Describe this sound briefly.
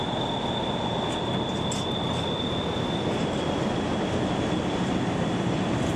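Freight train rolling slowly through the yard, its wheels giving one long, steady, high-pitched squeal on the rails over a low diesel hum.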